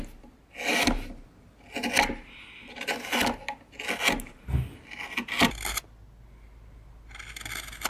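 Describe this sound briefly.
Hand gouge scooping wood out of the hollow of a wooden measuring cup.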